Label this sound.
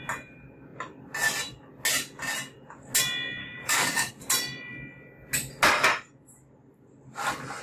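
skimmer and wok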